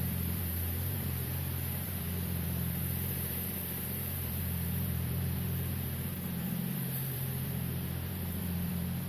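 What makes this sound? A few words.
truck engine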